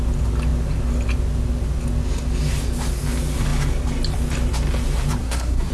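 A person chewing a mouthful of cheeseburger macaroni, with faint small clicks, over a low steady hum.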